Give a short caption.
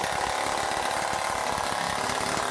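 Small two-stroke pit-bike engine running with no muffler, loud, with a few quick throttle blips that raise the revs.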